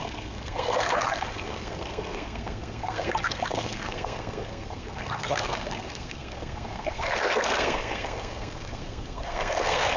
Kings, Subd. B, NS, Canada - High tide rippling stones at the base of the red cliff
A cove reached by wooden steps down the red earth cliffs of the Blomidon National Park. The sea here is part of the Minas Basin, which has the highest tidal rise and fall in the world. Even during this recording it has risen 4cm and swamps the microphones, which fortunately don't seem to mind so much.